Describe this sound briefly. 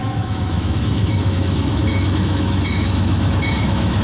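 Norfolk Southern locomotive 4117's air horn sounding as the freight train approaches.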